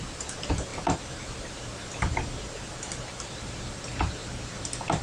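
A few faint, scattered clicks from a computer mouse and keyboard, about five in all, over a near-silent room background.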